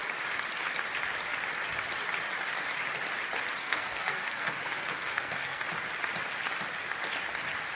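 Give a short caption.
A large cinema audience applauding steadily, many hands clapping at once.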